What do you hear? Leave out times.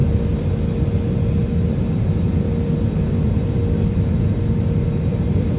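Steady cabin noise inside an Airbus A320neo on approach: the deep roar of airflow and its Pratt & Whitney PW1100G geared turbofan engines, with a steady hum running through it.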